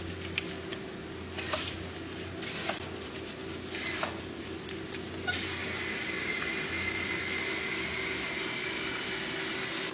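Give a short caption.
Low steady hum with a few brief rustles.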